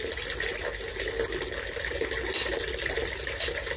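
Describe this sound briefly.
Steady trickle of running water.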